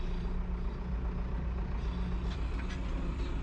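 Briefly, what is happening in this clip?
Valmet farm tractor's diesel engine running steadily, with a few short knocks and clatters along the way.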